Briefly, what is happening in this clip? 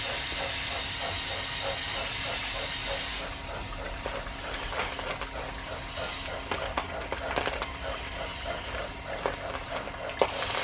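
Electric motors and gearing of a motorised LEGO Technic 8043 excavator whirring as it swings and works its boom and arm actuators, with a regular clicking from the gear train.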